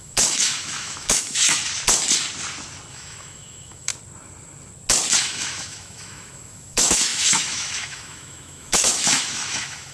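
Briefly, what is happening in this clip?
Two suppressed 5.56 mm carbines firing single shots: a Bushmaster ACR with an AAC M4-2000 suppressor and an AR-15 carbine with a Surefire FA556 suppressor.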